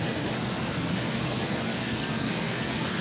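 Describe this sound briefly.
Steady industrial noise of a steel mill hall: an even, unbroken hiss with a faint low hum beneath it and no distinct clanks or knocks.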